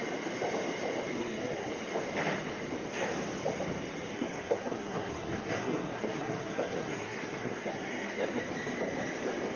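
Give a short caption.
Intermodal container freight train's wagons rolling past at speed, a steady loud rumble and rattle of steel wheels on the rails.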